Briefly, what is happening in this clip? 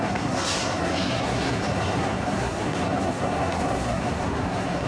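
Freight cars of a Union Pacific manifest train rolling past on steel wheels: a steady loud rumble with faint high wheel squeal and light clicking over the rail joints.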